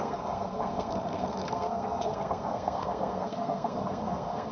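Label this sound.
hum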